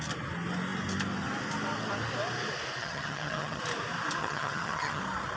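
Road traffic and motor vehicle engines running steadily, with the indistinct chatter of a crowd of onlookers underneath.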